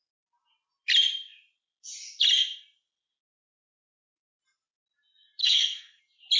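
Budgerigar giving short, sharp chirps. There is one about half a second in and a pair a second later, then a pause of about three seconds, then three more in quick succession near the end.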